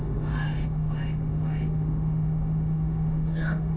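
Car running at a steady cruise, heard from inside the cabin: a constant engine drone with road rumble underneath. A few brief snatches of voice come over it.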